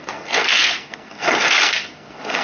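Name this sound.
toy cement mixer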